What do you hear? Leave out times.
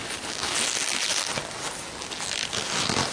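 Long green rubber gloves being pulled on and worked over the hands and arms, rubber rustling and stretching against rubber and cloth in irregular bursts.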